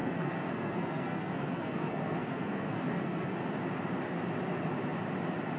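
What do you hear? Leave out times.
Steady airplane cabin noise in flight: an even, unchanging rush of engine and airflow sound.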